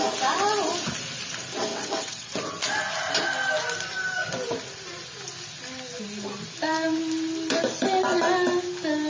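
Chopped onions sizzling and bubbling in hot oil in a wok, with a few sharp metal clinks of the spatula against the pan.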